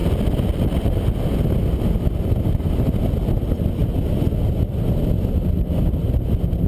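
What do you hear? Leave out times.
Ford Mustang Bullitt's V8 engine and wind rush at track speed, heard from a camera mounted outside on the car's roof. The sound is a steady, loud low rumble.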